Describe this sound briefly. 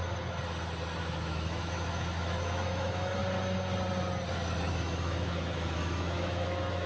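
Caterpillar D6R XL bulldozer's diesel engine working under load as it pushes earth, with a high whine above the engine note.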